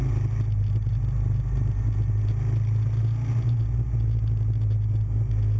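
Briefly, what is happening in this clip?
Big Bear Choppers motorcycle's V-twin engine running loud and steady while riding at road speed, with a deep, low engine note.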